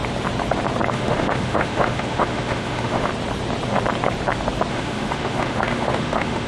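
Thick mushroom cream soup simmering in a pot, its bubbles popping irregularly several times a second over a low steady hum.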